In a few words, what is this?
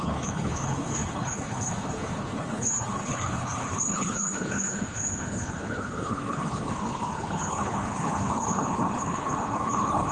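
siren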